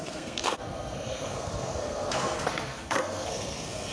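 Skateboard and kick-scooter wheels rolling on a concrete skatepark, a steady rumble broken by a few sharp clacks of decks and wheels hitting the surface, two of them close together about three seconds in.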